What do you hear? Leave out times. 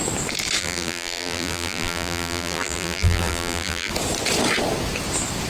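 Small knife cutting and trimming a bolete mushroom's firm flesh: a scattering of faint, short crisp snicks and scrapes.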